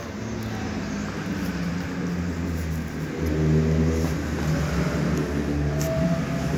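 A motor vehicle's engine running with a steady low rumble, growing louder from about halfway through.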